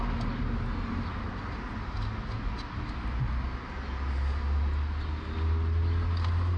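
A socket wrench on the glow plug controller's live battery power-wire terminal touches ground and shorts, giving one sharp crack of a spark near the end. Under it runs a steady low rumble that swells in the second half.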